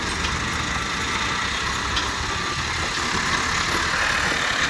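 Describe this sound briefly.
Diesel engines of wheeled excavators running steadily under load as they dig and load earth, with a tractor engine idling.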